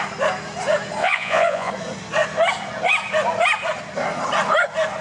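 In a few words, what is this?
dog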